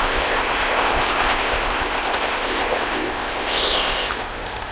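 Klamath River riffle rushing steadily, a fast shallow run of flowing water close by. A brief higher hiss about three and a half seconds in, and a few faint ticks near the end.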